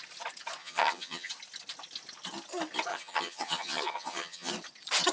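Several pigs feeding at a trough, giving short irregular grunts amid a busy patter of snuffling and chomping.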